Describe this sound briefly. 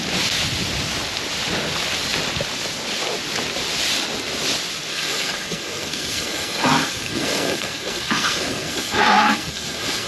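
Beef cattle herd in a pasture over a steady rustling background.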